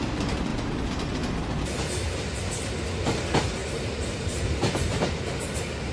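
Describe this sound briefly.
Freight train of container wagons rolling past close by: a steady rumble with irregular sharp clacks as the wheels cross the rail joints.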